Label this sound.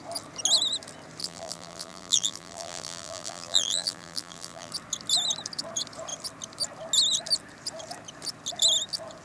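bird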